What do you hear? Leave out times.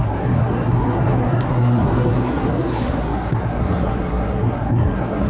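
Steady rumble of car and road noise with a low hum.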